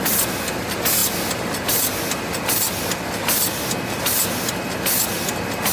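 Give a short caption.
Automatic T-shirt plastic bag-making machine (Chinese KS-1000D, two lanes) running in production.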